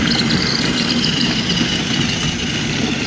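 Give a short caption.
Battery-operated Thomas & Friends toy trains running on plastic track: a steady whir of their small electric motors, with the wheels running over the track.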